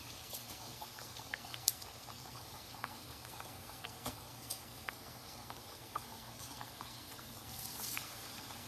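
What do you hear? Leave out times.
Hot oil sizzling and bubbling in a wok: a steady hiss with many small scattered crackles.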